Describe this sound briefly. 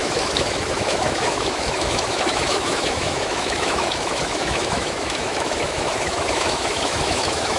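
Creek water running steadily through a small gold sluice box set in the stream, rushing and splashing over its riffles and matting.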